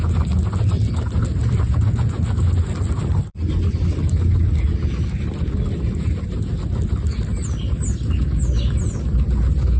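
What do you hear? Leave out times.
Several guinea pigs munching fresh grass: a dense crackle of small bites and chewing.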